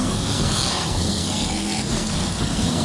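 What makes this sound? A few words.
race cars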